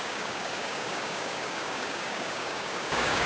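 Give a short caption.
Flowing stream water.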